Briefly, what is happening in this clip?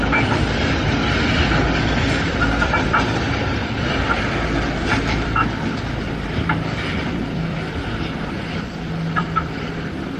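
Loaded iron-ore gondola wagons rolling past: a steady low rumble with irregular clicks and clacks of the wheels over the rail joints.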